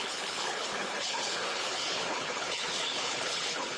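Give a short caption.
A freight train of tank wagons hauled by an ÖBB locomotive passes close by, its wheels clattering over the rail joints.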